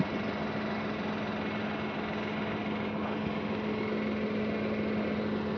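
Diesel engines of heavy lifting machinery (mobile cranes and hydraulic girder trailers) running steadily, a constant engine drone with a steady hum under it.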